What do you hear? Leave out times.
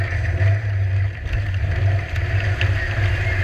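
Polaris RZR 1000 side-by-side's parallel-twin engine running under load through a creek crossing, with water splashing against the machine.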